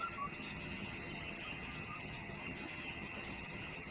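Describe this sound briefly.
Insects chirring: a high, continuous pulsing trill, with a few faint bird chirps.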